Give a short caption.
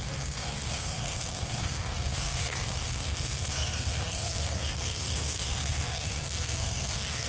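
Flies buzzing in a steady, faint drone over a low rumble.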